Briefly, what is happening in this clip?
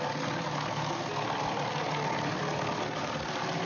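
Bakso meatball-forming machine running steadily, its motor and drive making a constant mechanical noise.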